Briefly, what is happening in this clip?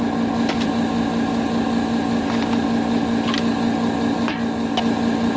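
Steady hum of an idling pickup engine.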